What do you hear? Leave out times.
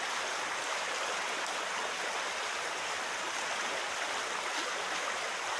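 River water rushing steadily over a low rock ledge and through shallow rapids, a constant hiss of white water.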